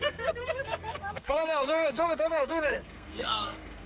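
Men's voices laughing and calling out loudly, with a run of rhythmic ha-ha bursts in the middle. A steady low engine hum runs underneath and cuts off suddenly about one and a half seconds in.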